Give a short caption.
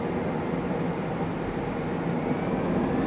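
Airbus A320's CFM56-5B turbofan engines heard from inside the cabin, first humming steadily at low thrust.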